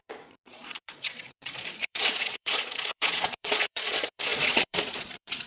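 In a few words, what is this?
plastic bag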